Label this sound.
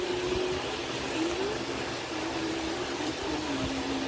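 tune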